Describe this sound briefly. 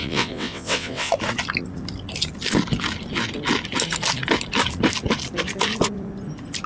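A person biting and chewing crunchy food, with many short, sharp crunches in quick succession.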